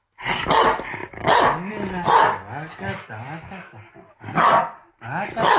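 A corgi barking five times in short, sharp barks, three in quick succession near the start and two more later. These are attention-seeking barks while its owners are talking.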